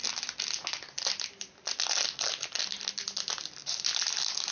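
Small gummy-bear packet crinkling as it is worked between the fingers, in irregular bursts of crackling.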